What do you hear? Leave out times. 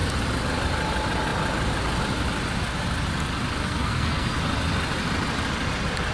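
2015 Ford Mondeo's naturally aspirated 2.0-litre 16-valve inline-four idling steadily.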